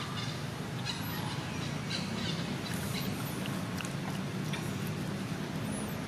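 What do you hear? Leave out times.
Outdoor ambience: small birds give short, high, arching chirps several times over a steady low hum, with scattered faint clicks and rustles.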